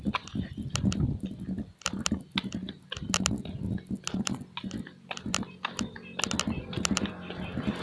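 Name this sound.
motorcycle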